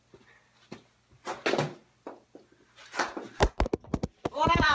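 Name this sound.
phone falling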